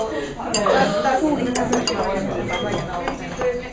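A few scattered light clinks of glass on glass: a thermometer knocking against the test tube and beaker as it stirs chocolate in a water bath.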